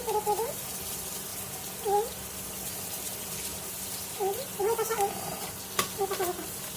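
Tap water running steadily into a stainless-steel sink while a live crab is held and rinsed under the stream. Brief wavering voice-like calls come and go every few seconds, and there is a sharp click about six seconds in.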